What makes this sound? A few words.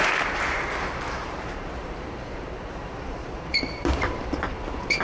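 table tennis ball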